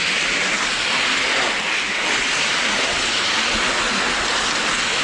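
Cross-country skis sliding along a set track in the snow: a steady scraping hiss from the moving skis.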